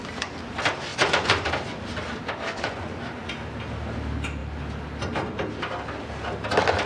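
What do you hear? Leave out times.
Short bursts from an air-powered tool on a coiled air hose working on steel windshield support rods, among repeated clicks, clanks and knocks of metal parts being handled.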